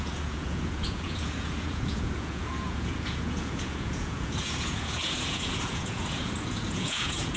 Schiemond, Rotterdam, Nederland - Tussen wal en schip
Water between the quay and a cargo ship.